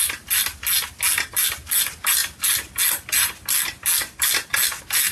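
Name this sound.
ratchet wrench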